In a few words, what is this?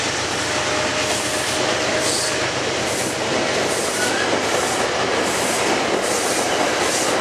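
commuter train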